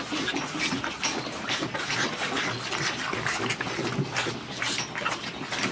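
Calves sucking milk from the teats of a multi-teat calf feeder, a busy mix of irregular slurping and clicking sounds.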